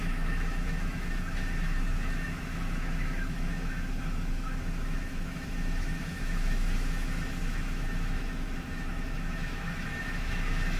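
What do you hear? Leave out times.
Steady drone of a pole-and-line fishing boat's engine.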